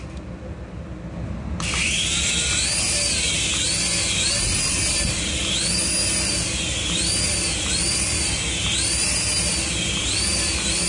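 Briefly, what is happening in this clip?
Small coaxial RC toy helicopter's electric rotor motors whining in flight, the high pitch rising and falling in quick repeated waves as the throttle shifts.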